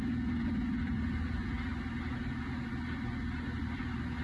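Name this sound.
machinery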